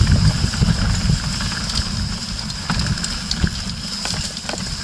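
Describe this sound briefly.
Canyon Strive mountain bike descending a rough dirt and gravel trail, heard through an action cam's microphone: continuous low rumble of wind and trail vibration with a constant clatter of clicks and knocks from tyres on stones and rattling bike parts.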